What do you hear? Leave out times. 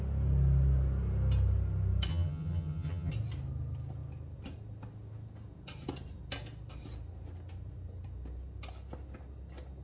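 Metal spatula clicking, tapping and scraping against a hot pan as pieces of toast are shuffled around and flipped, in many short irregular strikes.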